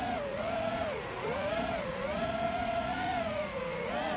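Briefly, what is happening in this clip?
FPV quadcopter's brushless motors and propellers whining, the pitch rising and falling constantly as the throttle is worked.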